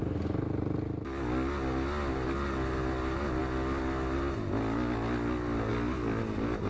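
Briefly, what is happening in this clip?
ATV engine running under way, its note rising and falling as the throttle is worked.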